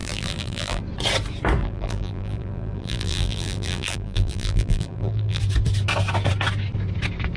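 Cut Depron foam pieces handled and slid over a wooden tabletop: irregular rubbing, scraping and light knocks. A longer rasping stretch about three and a half seconds in fits masking tape being pulled off its roll.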